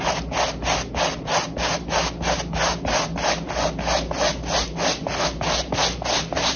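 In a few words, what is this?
shoe brush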